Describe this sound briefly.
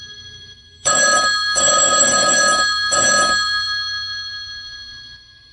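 Telephone bell ringing.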